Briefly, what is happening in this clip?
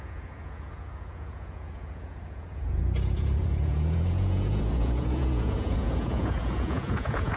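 Low engine rumble growing steadily louder.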